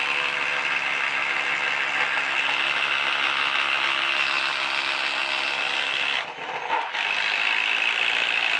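Milwaukee M18 Fuel impact driver hammering steadily as it bores a 1-1/4-inch speed-bore spade bit through a wooden beam. The hammering eases briefly about six and a half seconds in, picks up again, and stops just before the end.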